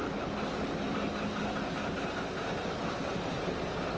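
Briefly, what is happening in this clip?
MÁV M43 diesel shunting locomotive running close by, a steady engine drone with rail noise.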